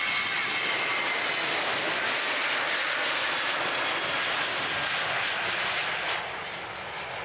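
Boeing 737-800's twin CFM56-7B turbofans at takeoff thrust during the takeoff roll and liftoff: a loud, steady jet roar with a high whine over the first half, easing slightly near the end as the jet leaves the ground.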